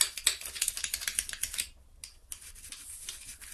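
Lint brush scrubbing dust and old oily grime off the metal rods and linkages inside a Singer 401A sewing machine's needle-bar compartment: quick scratchy brush strokes, with a short pause about one and a half seconds in.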